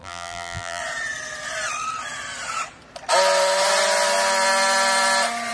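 Battery-powered handheld strapping tool working a plastic strap around a baled load of clothes: its motor whines for about two and a half seconds, the pitch sagging as the strap draws tight, then after a short pause it runs louder and steadier for about two seconds as it friction-welds the strap, and stops.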